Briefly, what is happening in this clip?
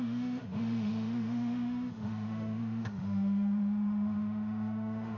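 BMW E30 M3 Group A rally car's S14 2.3-litre straight-four engine running loud at high revs, the pitch repeatedly rising and dropping through gear changes and lifts, with tyres squealing in places.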